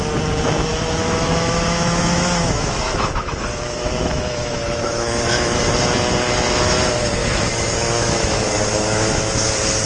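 Racing kart engine heard onboard at racing speed. Its note climbs steadily, dips briefly about two and a half seconds in, then holds high again as the kart runs on.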